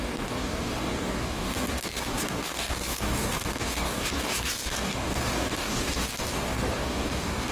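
Clear plastic wrapping around a new mobile phone crinkling and crackling as hands handle it, in a run of uneven crackles starting about two seconds in.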